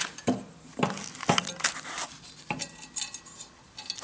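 Sharp metal clinks from a C-clamp valve spring compressor being worked on a Harley-Davidson shovelhead cylinder head, compressing the valve springs to free the valve keepers. Four clinks come about half a second apart, then one more after a pause and another at the end.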